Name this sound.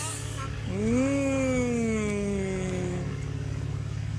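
human voice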